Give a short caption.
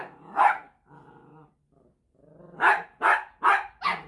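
Small dogs barking at a lizard in quick runs of sharp barks, with low, drawn-out growling between the runs.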